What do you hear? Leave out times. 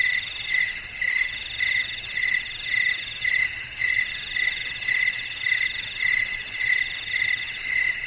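Night chorus of crickets and other insects.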